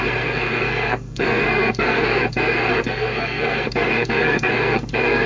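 Skiptech TI4000FM FM CB radio's receiver hissing from its speaker with a low hum. The hiss cuts out briefly about every half second, with one longer gap about a second in, as the rotary channel knob is stepped through the channels.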